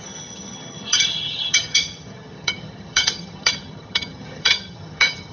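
Steel spoon clinking against a plate as rice is scooped up, about ten sharp clinks from about half a second in, with a brief scrape at the first.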